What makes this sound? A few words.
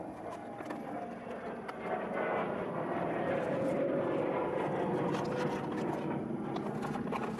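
passing engine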